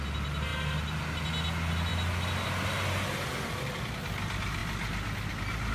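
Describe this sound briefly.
Large diesel-type heavy vehicle engine running close by, with general street traffic noise around it.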